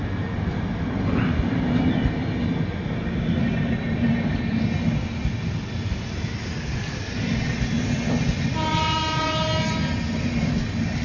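Indian Railways passenger coaches rolling past at close range, a steady rumble of wheels on the rails. About eight and a half seconds in, a train horn sounds once for about a second and a half.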